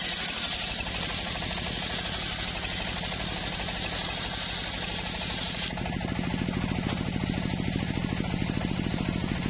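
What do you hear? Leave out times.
Homemade engine-driven circular sawmill running steadily, its large blade cutting lengthwise through an old mahogany log.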